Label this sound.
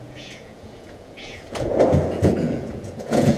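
camera rubbing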